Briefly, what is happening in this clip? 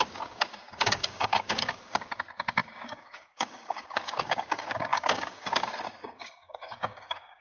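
Plastic snap-fit latches of a Toshiba Satellite C870/C875 laptop's case clicking and cracking open as they are pried with a plastic pry tool. The sharp clicks come in several clusters, with scraping and handling of the plastic case between them.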